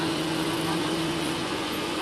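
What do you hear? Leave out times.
An engine idling steadily with a constant hum.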